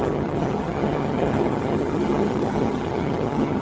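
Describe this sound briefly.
Eight-car Semboku Rapid Railway 5000-series electric train running along a station platform, with a steady rumble of its wheels on the rails.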